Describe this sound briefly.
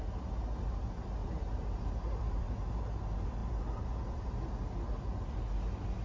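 Steady low rumble and road noise of a car driving on a snow-covered road, heard from inside the cabin.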